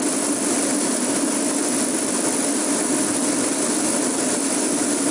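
Game-drive vehicle's engine idling steadily, a low hum under a constant hiss.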